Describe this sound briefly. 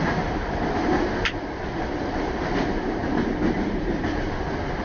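Steady running noise of a passenger train heard from inside the carriage.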